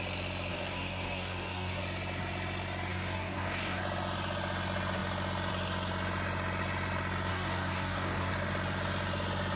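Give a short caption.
Diesel engine of a John Deere 5105 tractor, a 40 HP three-cylinder fitted with an add-on turbocharger, running at a steady speed while pulling a harrow.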